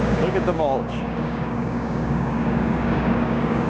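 Steady engine drone with a low rumble, the sound of heavy diesel machinery or a vehicle running. A brief voice is heard about half a second in.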